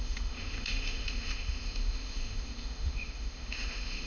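Riverbank sound with a steady low rumble and a few sharp clicks about a second in, then a splash near the end as the fishing rig lands in the river.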